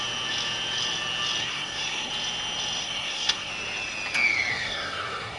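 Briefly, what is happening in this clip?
1980s Speed Queen Maxi Load front-loading washing machine in its spin.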